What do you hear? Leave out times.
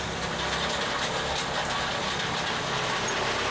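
Plasser & Theurer SFM Compact ballast regulating machine running on the track while its ploughs push and scrape ballast stones.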